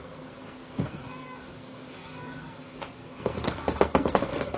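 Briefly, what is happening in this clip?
Knocking and clattering of a motorized Cheerble ball rolling inside a round wooden track toy as a cat paws into its holes, in two bursts.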